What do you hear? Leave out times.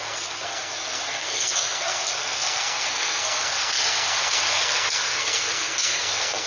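Steady hissing background noise with a faint low hum, broken by scattered sharp clicks and knocks as a car's driver door is handled and someone leans into the seat.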